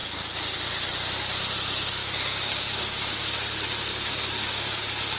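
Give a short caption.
Fiat 480 tractor's diesel engine running steadily while it drives a reaper through standing maize fodder, with a high steady whine over the engine.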